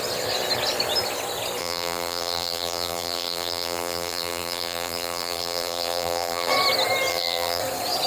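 Many birds chirping rapidly in a tropical dawn chorus, with insects. About six and a half seconds in, one bird gives a couple of gliding whistled calls.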